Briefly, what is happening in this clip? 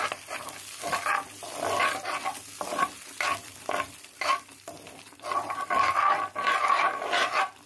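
Onions and spices sizzling in hot oil in a frying pan, with a metal spoon scraping and clinking against the pan as it stirs.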